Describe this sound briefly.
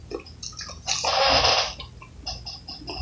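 A person chewing a mouthful of chicken sandwich with small wet mouth clicks.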